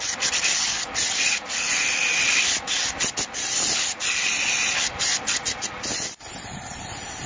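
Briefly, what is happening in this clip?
Sandpaper pressed against a dry bamboo cup spinning on a wood lathe: a steady rubbing hiss over the running lathe, with frequent short breaks.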